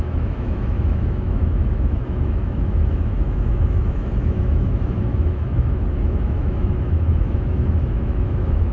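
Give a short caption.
Steady road noise of a car cruising at highway speed, heard from inside the car: a constant low rumble of tyres and engine.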